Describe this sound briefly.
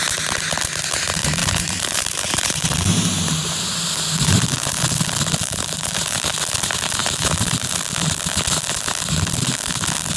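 Ground fountain firework spraying sparks: a dense, continuous crackling hiss.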